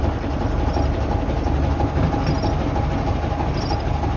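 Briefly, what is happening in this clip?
1936 Alvis drophead coupe's engine idling steadily at about 500–600 rpm, an even mechanical hum with light ticking over it.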